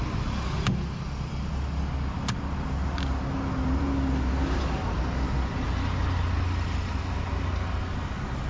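Road traffic running past with a steady low engine rumble that grows stronger in the second half. A few sharp knocks of a large knife chopping into palmyra palm fruit sound over it.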